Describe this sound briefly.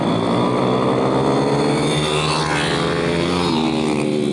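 Motorcycle engines running on a course, revving up and down so the pitch rises and falls again and again as the bikes accelerate and slow. At times two engines are heard at once.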